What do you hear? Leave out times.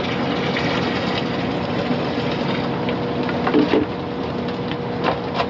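Steady running water and pump hum of aquarium filtration.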